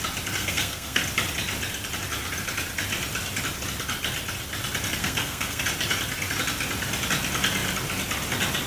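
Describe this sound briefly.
Hamster running in a large exercise wheel: faint, fast, continuous ticking and pattering of its feet on the wheel and the wheel turning.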